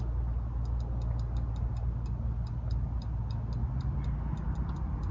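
Fishing reel clicking in an uneven run of sharp ticks, about three to five a second, with a hooked carp pulling on the line. A steady low rumble runs underneath.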